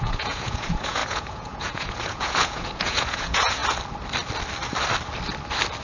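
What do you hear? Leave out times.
Footsteps walking through a thick layer of dry fallen leaves, a steady run of short rustles at walking pace.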